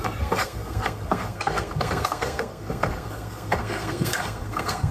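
Irregular knocks and clinks of kitchen work, dishes and pots being handled, over a steady low hum.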